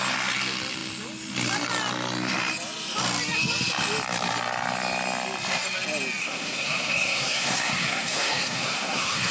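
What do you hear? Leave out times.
Henseleit TDR radio-controlled 3D helicopter in flight: a steady motor and rotor whine, with the rotor blades' whoosh swelling and fading as it manoeuvres.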